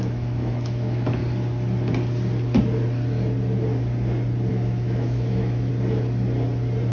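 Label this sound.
hum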